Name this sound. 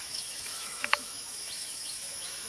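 insects and bird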